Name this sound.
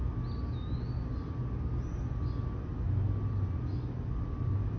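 bird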